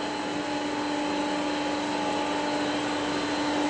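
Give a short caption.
Machinery of a PUR glue laminating line running: a steady loud motor whine of several tones over a hiss.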